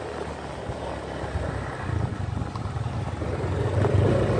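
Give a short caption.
Motorcycle engine running while under way over a rough dirt lane, mixed with road and wind rumble.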